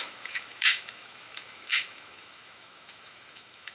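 Plastic back case of a Blu Studio Energy phone being pressed onto the body, its clips snapping into place: two sharp clicks about a second apart, the second the louder, with a few faint ticks later.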